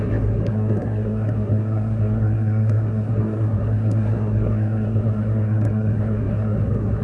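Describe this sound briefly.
Steady low machine hum with an even whir over it, like a running motor.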